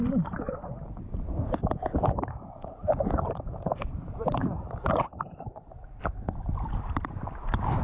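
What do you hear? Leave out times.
Water sloshing and splashing as a snorkeler's camera and gloved hand come up through the lake surface, with many short sharp splashes and drips.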